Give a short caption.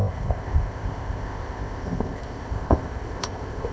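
Dacia Duster driving slowly on a dirt track: close to the front wheel, the tyres crunch and crackle over earth and loose stones above a low rumble.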